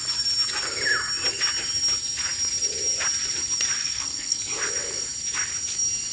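Footsteps on a dry dirt path strewn with leaves, over a steady high-pitched insect drone. A soft low sound repeats about every two seconds.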